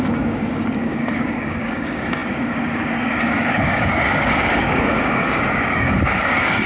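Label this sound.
car traffic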